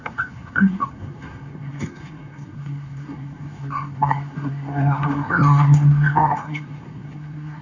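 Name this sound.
puppy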